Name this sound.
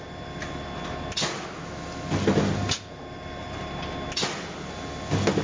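welding machine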